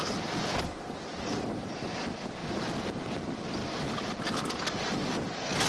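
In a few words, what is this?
noise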